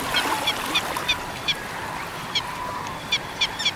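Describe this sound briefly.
Birds calling at dawn at a wetland.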